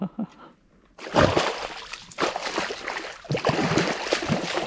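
Water splashing and sloshing in shallow water as hands plunge and thrash in it, starting about a second in with many quick, irregular splashes.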